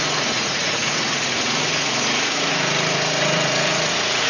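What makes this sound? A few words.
small engine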